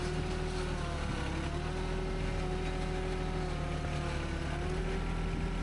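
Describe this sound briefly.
Yanmar compact tractor's diesel engine running as its front loader digs a bucketful of dirt, its pitch dipping briefly a couple of times.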